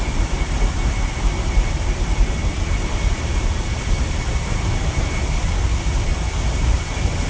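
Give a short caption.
Steady low rumble of a ship's engine-room machinery heard inside the engine control room, with a faint steady high whine over it.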